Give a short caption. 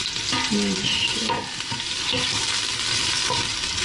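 Chopped onions sizzling as they fry in hot oil in a deep stainless-steel pot, stirred with a wooden spoon that knocks against the pot now and then.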